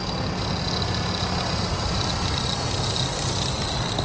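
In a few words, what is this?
RC helicopter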